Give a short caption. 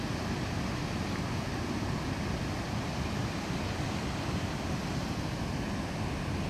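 Gullfoss waterfall, a large two-tiered falls on the Hvítá river, rushing steadily into its gorge: an unbroken wash of water noise, heavy in the low end.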